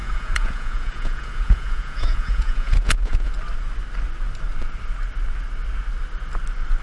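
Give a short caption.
Wind buffeting a GoPro's microphone while riding a bicycle along a city street, a steady rumble with rolling hiss.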